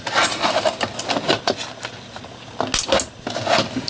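Handling noise: scattered light clicks and rustles, with a sharper double click about three seconds in.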